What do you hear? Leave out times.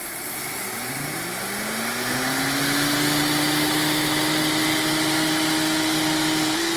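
Two high-power blenders, a Vitamix Turboblend VS and an Omega BL630, started together on high, grinding dry flax seeds into meal.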